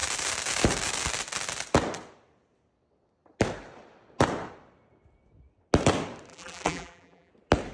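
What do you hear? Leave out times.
Weco Blow Out firework battery.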